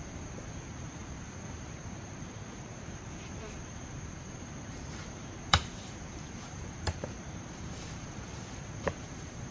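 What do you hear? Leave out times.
Forest insects shrilling steadily on one high note.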